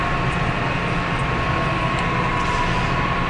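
Steady low mechanical hum of indoor store background noise, with a faint thin whine held over it.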